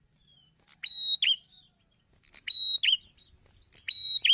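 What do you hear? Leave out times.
A caged prenjak singing loud, sharp chirps.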